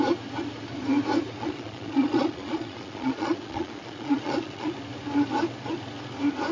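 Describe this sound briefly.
Canon G-series inkjet printer printing a page.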